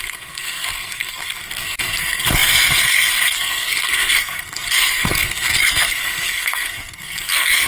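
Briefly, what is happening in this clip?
Skis hissing through soft snow on a downhill run.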